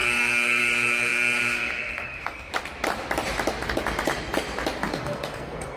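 Ice rink's period horn sounding: a loud, steady buzzing tone that starts suddenly, holds for about two seconds and then dies away, marking the end of the period. It is followed by a scattering of sharp claps and clicks.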